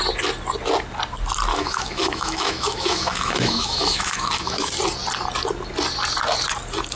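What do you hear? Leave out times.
Close-miked chewing and crunching of chicken gizzard curry with rice and salad: wet mouth sounds with many crisp crunches. A metal spoon clinks and scrapes on the steel plate between mouthfuls.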